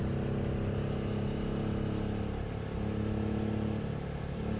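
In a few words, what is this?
vehicle engine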